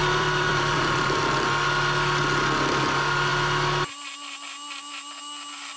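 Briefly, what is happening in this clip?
Budget Aldi wood-turning lathe running with a steady motor whine while a hand chisel cuts a spinning spindle of wet, freshly fallen wood, with intermittent scraping from the cut.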